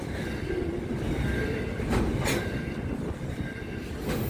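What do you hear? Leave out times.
Freight trains passing close by: a double-stacked container train rolls past with a steady wheel squeal over its running noise.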